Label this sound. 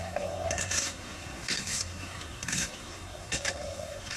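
boti blade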